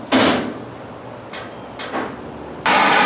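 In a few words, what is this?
gas torch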